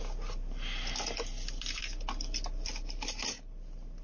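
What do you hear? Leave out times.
Handling noise from a hand-held phone.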